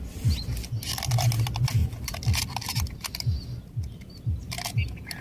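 Thin plastic bottle being cut with a blade: crinkling and sharp crackles of the plastic in irregular clusters as it is sliced through, loudest about one and a half seconds in.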